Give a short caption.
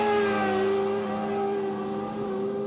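Engines running steadily.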